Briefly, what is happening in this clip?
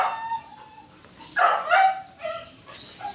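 Dachshund yelping and whining in about four loud, high-pitched bursts, a dog's distress calls while held for mating.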